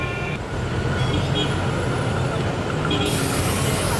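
A motor vehicle's engine running steadily with a low rumble; a bright hiss joins about three seconds in.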